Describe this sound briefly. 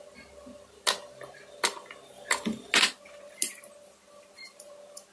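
Irregular clicks, taps and knocks of small parts and tools being handled during battery-pack work, over a steady faint electrical hum.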